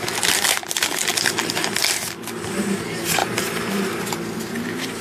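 A Yu-Gi-Oh! trading-card booster pack's foil wrapper crinkling and tearing as it is ripped open by hand: dense crackling for about three seconds. After that come fainter rustles and clicks as the cards are pulled out and handled.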